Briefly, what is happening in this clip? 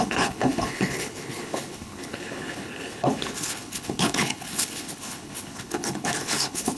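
Metal tool prongs clicking, knocking and scraping against the nose plug of a WW1 German Dopp Zc/91 artillery shell fuse as it is worked at to unscrew it. There are irregular sharp clicks throughout.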